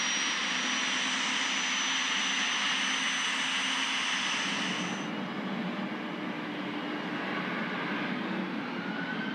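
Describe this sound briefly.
Bombardier Challenger 300's twin Honeywell HTF7000 turbofans. First comes a steady high whine while taxiing.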